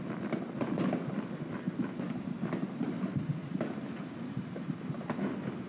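Distant fireworks and firecrackers going off, with irregular sharp pops and bangs, a couple a second, over a steady low rumble.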